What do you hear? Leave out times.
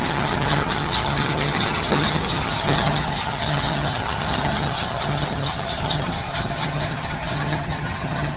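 John Deere tractor's diesel engine running steadily at working revs while it pulls a vintage Massey Ferguson small square baler that is baling hay. The baler's mechanism gives a fast, continuous clatter over the engine.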